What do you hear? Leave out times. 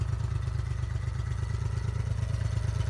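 A 2006 Honda 40 hp four-stroke outboard motor idling steadily with an even pulse. The owner judges it a good-running power head with no issues.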